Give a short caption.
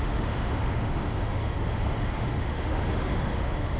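Motorbike engine running steadily under way, mixed with wind rushing over the microphone.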